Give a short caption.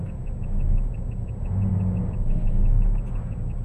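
Low rumble of a car's engine and road noise heard from inside the vehicle, swelling and easing.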